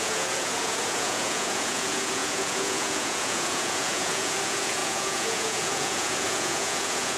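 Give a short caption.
Small rockwork waterfall splashing steadily over stones into a pool: an even, unbroken rush of falling water.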